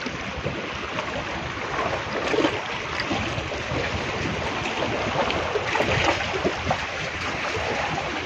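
Small sea waves washing and lapping against breakwater rocks in a steady wash, with a sharper splash about two and a half seconds in.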